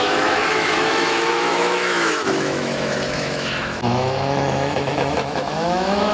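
Drag racing cars' engines running at full throttle down a drag strip. The sound changes abruptly about two and four seconds in, then engines rev up, climbing in pitch, near the end.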